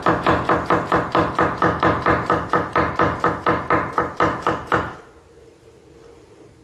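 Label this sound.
knife chopping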